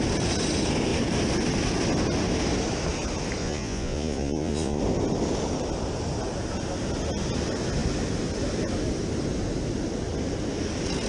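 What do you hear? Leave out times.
Ocean surf washing up a sandy beach, with wind buffeting the microphone.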